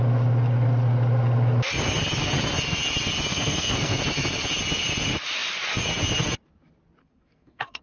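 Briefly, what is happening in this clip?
Horizontal metal-cutting bandsaw running with a 14 TPI bi-metal blade, cutting half-inch-thick steel angle iron.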